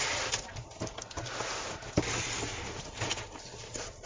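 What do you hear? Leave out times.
Cardboard speaker carton being slid and turned over on a tabletop, a rubbing, scraping noise with a few short knocks.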